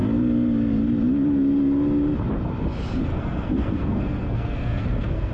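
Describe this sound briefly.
Dirt bike engine running under load as it is ridden along a trail, the revs climbing and dropping again and again as the rider works the throttle and gears.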